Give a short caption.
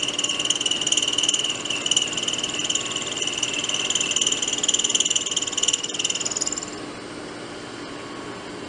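A four-flute end mill cutting steel on a milling machine, fed by hand with the quill: a steady high-pitched whine that builds louder.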